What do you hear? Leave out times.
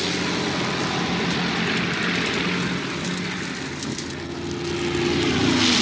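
War-film battle sound: a single pistol shot.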